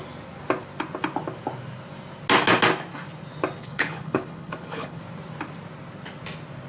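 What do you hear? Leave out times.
A wooden spatula stirring and knocking in a non-stick pan of thick semolina khichdi, giving scattered clicks and scrapes.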